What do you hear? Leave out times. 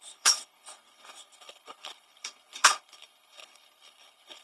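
Light plastic clicks and taps as the bottom access panel of an ASUS K55VJ laptop is unclipped and lifted off.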